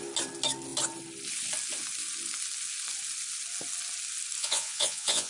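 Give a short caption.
Chili sambal with squid sizzling in a hot wok while a metal spatula stirs and scrapes it, giving quick runs of clinks and scrapes in two spells.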